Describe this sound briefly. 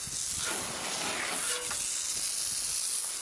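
Garden hose spraying water onto a van's roof.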